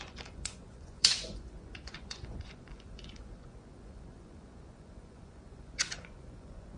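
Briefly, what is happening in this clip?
Light plastic clicks and taps of small nail-polish bottles and their caps being handled.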